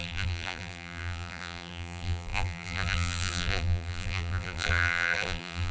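A run of sharp, irregular clicks and knocks over a low rumble, the loudest about four and a half seconds in.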